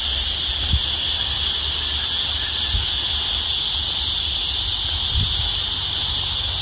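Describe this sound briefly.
A steady, unbroken chorus of cicadas buzzing high and continuous, with a low rumble underneath.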